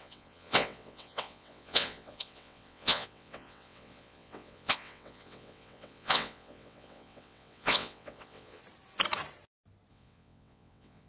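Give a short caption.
Slime being squeezed, poked and pressed by fingers, making sharp clicking and popping sounds.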